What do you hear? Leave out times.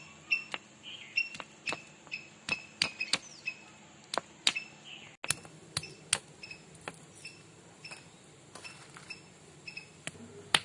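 Sharp knocks of a hand-held stone striking jackfruit seeds on a flat rock, crushing them.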